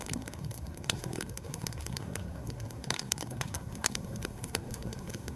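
Crackling fire: a steady low rumble with sharp, irregular pops and snaps.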